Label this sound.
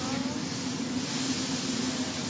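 griddle sizzle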